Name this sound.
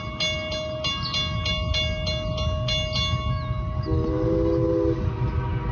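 crossing bell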